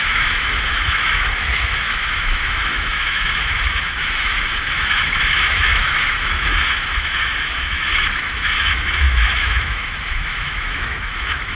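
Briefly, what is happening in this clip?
Wind rumbling on an action camera's microphone while snowboarding downhill, under the hiss and chatter of the snowboard scraping over bumpy, cut-up snow.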